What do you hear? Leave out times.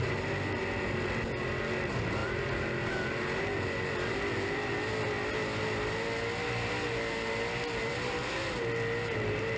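Dirt late model race car's V8 engine under racing load, heard from on board: loud and continuous, its pitch rising and falling again and again with the throttle, with a steady high whine over it.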